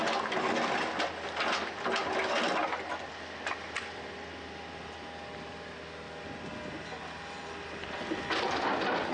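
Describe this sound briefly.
A Komatsu mini excavator's engine runs steadily while its bucket tips loads of broken stone and masonry rubble into a truck bed, giving several bursts of clattering rock over the engine hum.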